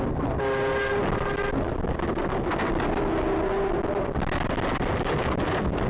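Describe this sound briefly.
Vehicle engine and road noise heard from inside the cab, a steady rumble.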